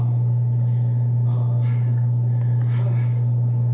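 A loud, steady low hum that does not change, with faint, indistinct voices in the background.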